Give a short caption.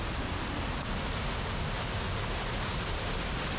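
Waterfall rushing: a steady, even wash of falling water.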